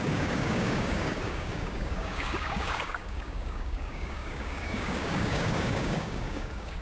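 A rushing, surf-like noise that swells and fades twice, with a steady low hum beneath it.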